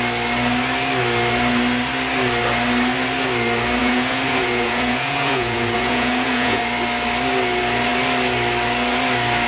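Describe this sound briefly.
Vacuum cleaner running steadily and loudly, with a high steady whine in its noise.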